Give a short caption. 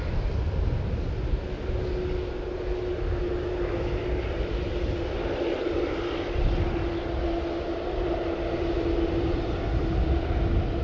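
Boeing 787-8 Dreamliner's GEnx turbofans running at low taxi power as the airliner rolls past.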